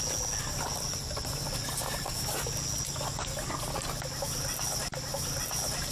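Laces being pulled and tightened through the eyelets of OMP First Evo suede racing shoes: scattered small clicks and scratches at an irregular pace.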